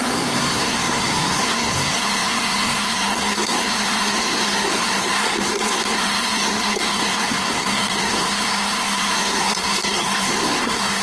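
Scattered light clicks and knocks of parts being handled in a Honda Civic's stripped dashboard, over a steady low hum.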